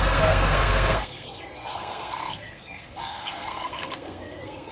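Small birds chirping and calling, many short rising and falling chirps. For about the first second a loud steady engine-like noise covers them, then cuts off suddenly.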